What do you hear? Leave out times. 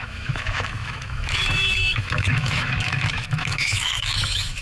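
Tall pampas grass brushing and scraping against a helmet-mounted camera in uneven rustling bursts as the rider pushes through the stalks.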